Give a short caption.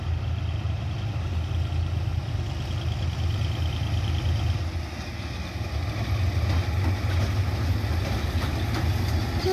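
SRT GE-class diesel-electric locomotive engine running as it hauls a train of oil tank wagons past.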